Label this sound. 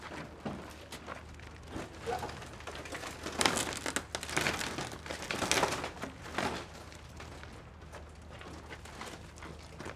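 sculpture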